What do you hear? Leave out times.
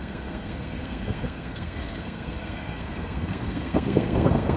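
Empty coal hopper cars of a long freight train rolling past on jointed rail, a steady rumble of steel wheels.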